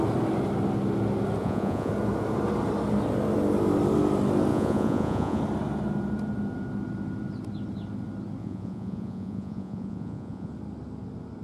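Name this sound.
vehicle engine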